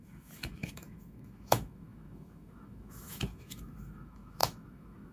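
Game cards being handled: a card slid off the top of a stack held in the hand, with a soft rustle of card stock and two sharp snaps, one about one and a half seconds in and one near the end.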